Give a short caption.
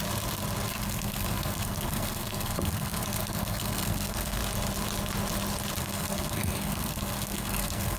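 Fried rice with egg sizzling steadily in a hot nonstick frying pan, just after oyster sauce has been poured in, with small crackles throughout and a faint steady hum underneath.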